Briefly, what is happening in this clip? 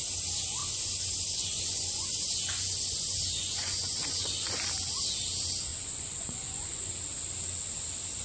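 Woodland insect chorus, such as crickets, making a steady, high-pitched continuous drone.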